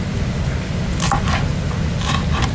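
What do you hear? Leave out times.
Kitchen knife chopping tomato and cucumber on a wooden cutting board.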